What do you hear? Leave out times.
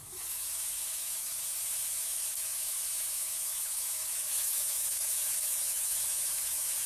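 Meat and onions sizzling in a hot pot.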